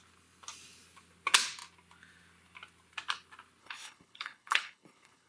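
Irregular plastic clicks and taps as the top half of a VHS cassette shell is laid onto the base and pressed into place by hand. About eight clicks, the loudest a little over a second in.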